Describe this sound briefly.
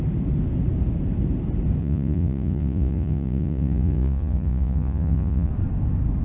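Jet airliner cabin noise from a window seat: a steady low rumble of engines and rushing air.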